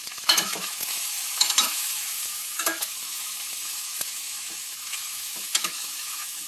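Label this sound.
frying pan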